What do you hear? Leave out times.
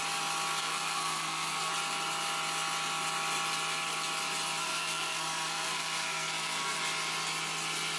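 Woodworking table saw running steadily with a constant motor hum and whine.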